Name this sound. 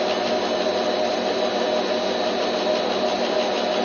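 gear hobbing machine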